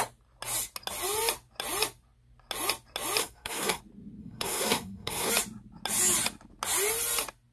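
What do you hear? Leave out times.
Small electric drive motor of a working model gantry crane whining steadily as the crane travels along its track, its pitch dipping briefly now and then.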